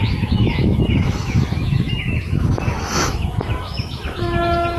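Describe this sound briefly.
Birds chirping over and over amid a faint low rumble.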